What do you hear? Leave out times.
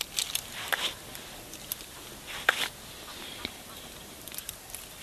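Rose hips being picked by hand from a thorny rose bush: scattered faint snaps and rustles of stems and twigs.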